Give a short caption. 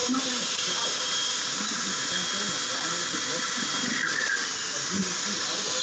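Steady hiss of air moving through the shop's open vents and fans, with faint voices murmuring in the background.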